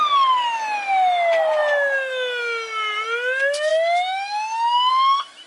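Ambulance siren on its slow wail: one long fall in pitch over about three seconds, then a rise, switched off abruptly near the end.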